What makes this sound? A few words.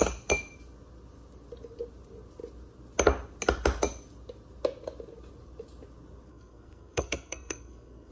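spoon and jar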